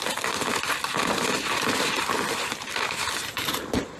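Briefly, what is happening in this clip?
Blocks of gym chalk, coated in coloured powder and glitter, being squeezed and crumbled by hand.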